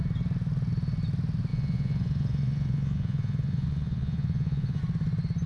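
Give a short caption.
Yamaha Taurus motorbike's single-cylinder four-stroke engine running steadily under the rider, amid the hum of surrounding scooter traffic.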